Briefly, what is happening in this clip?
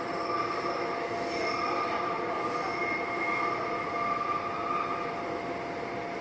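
Seoul Subway Line 9 train running, heard from inside the passenger car: a steady rumble of wheels on rail under a constant hum.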